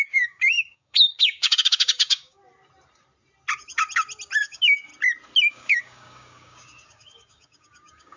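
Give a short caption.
Male greater green leafbird singing in loud phrases of rapid, sliding whistled notes broken by short pauses.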